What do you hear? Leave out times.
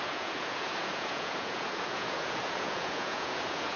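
Steady rushing of small Baltic Sea waves washing onto a sandy shore, an even wash of surf with no separate crashes standing out.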